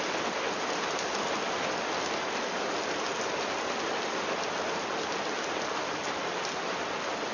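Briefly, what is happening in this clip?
Steady rain falling, an even hiss with faint scattered ticks of individual drops.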